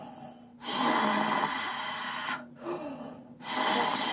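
Darth Vader's mechanical respirator breathing, hissing through the mask: two slow breaths, each a softer stretch followed by a louder one lasting about two seconds.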